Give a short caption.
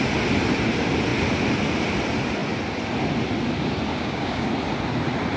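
Surf from a rough sea breaking and washing up a sandy beach.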